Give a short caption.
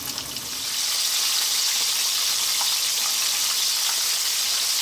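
Cornflour-coated chicken wings deep-frying in medium-hot oil in a wok.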